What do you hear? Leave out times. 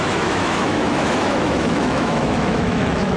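Electron rocket's first stage.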